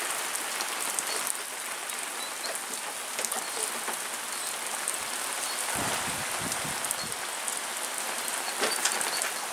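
Heavy rain falling on patio paving and a lawn: a steady hiss dotted with many small drop ticks. There is a brief low rumble about five and a half seconds in.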